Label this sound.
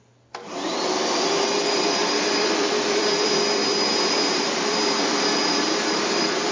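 carpet cleaner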